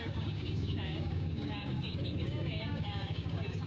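A woman talking, with a steady low rumble in the background.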